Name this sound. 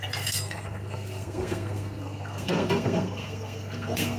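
spoon and dishes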